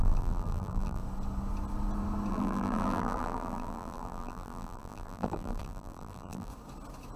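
Car engine and road noise heard from inside the cabin as the car moves slowly along a city street, with a steady low hum for the first three seconds; the noise fades as the car slows almost to a stop, with a brief click about five and a half seconds in.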